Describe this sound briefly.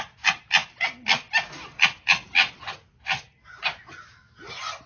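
Two pet foxes squabbling.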